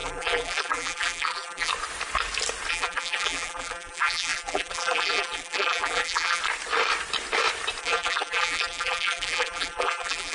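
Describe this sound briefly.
Close-miked chewing and wet mouth sounds of a person eating chicken curry and rice by hand.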